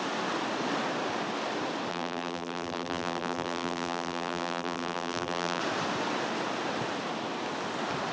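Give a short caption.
Black Sea surf breaking in the shallows and washing up a flat sandy beach.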